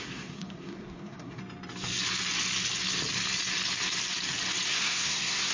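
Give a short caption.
Seasoned rib eye steak laid into a hot oiled frying pan: after a quiet start.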